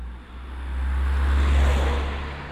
kautenbach, through road 322, traffic
more traffic sound - here a row of cars driving in both directions of the street.
Kautenbach, Durchgangsstraße 322, Verkehr
Das Geräusch von Verkehr. Hier ein einzelnes Auto gefolgt von Motorrädern.
Kautenbach, rue traversante n°322, trafic
Le bruit du trafic Ici une voiture seule suivie de mot
Project - Klangraum Our - topographic field recordings, sound objects and social ambiences